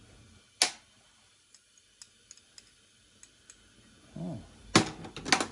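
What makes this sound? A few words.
angle grinder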